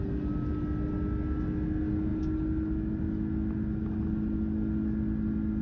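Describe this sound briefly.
Turbofan engines of an AirAsia airliner, heard from inside the cabin over the wing, spooling up for takeoff.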